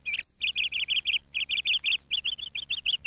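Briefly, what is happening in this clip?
A bird chirping over and over, in long trilled runs and short single notes with brief pauses between them.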